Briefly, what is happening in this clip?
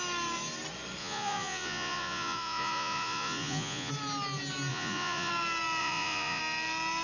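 Dremel rotary tool with a sanding drum grinding a semicircular clearance notch into a plastic dash console. The motor's whine sags and recovers in pitch as the drum bears into the plastic.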